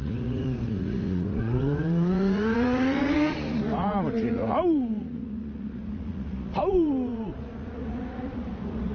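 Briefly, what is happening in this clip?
City street traffic: motor vehicle engines rising and falling slowly in pitch as they accelerate and pass, over a steady low rumble.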